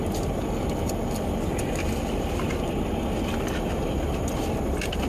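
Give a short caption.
Steady low rumble inside a parked van's cabin while it rains, with a few light, scattered ticks.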